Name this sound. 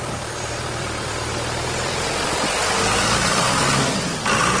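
tractor engine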